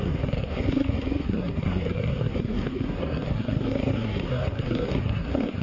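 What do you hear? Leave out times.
Dirt bike engine running hard along a rough trail, its pitch repeatedly rising and falling as the throttle is opened and closed, with several brief drops in revs.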